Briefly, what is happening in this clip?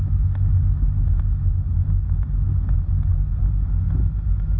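Steady low rumble of wind buffeting a GoPro on a moving vehicle's front bumper, mixed with tyre noise from a dirt road and scattered small ticks. The vehicle itself adds little engine sound.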